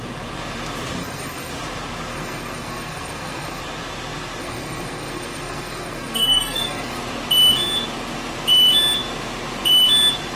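Door warning beeps inside a Northern Ireland Railways 4000 Class DMU standing at a station: a two-note rising beep about once a second, five times, then one longer steady lower tone near the end, sounding as the doors close before departure. Under it runs the steady low hum of the train.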